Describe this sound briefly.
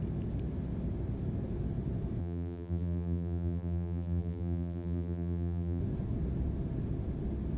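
Embraer 190 cabin noise in flight: the steady low rumble of its GE CF34 turbofan engines and rushing airflow, heard from a seat by the wing.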